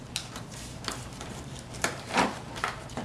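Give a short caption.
Utility knife slitting a cardboard box, with irregular scraping and clicking as the blade runs along the cardboard and the box is handled and pulled open. A faint steady low hum sits underneath.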